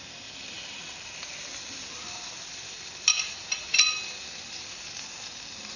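Butter sizzling softly as it melts in a hot aluminium saucepan, a steady hiss. Two short metallic clinks sound about two and a half and three and a half seconds in.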